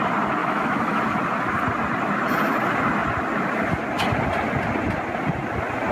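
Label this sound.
background noise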